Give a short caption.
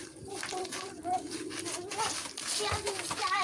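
A toddler's voice babbling and calling out without clear words, with scattered sharp knocks.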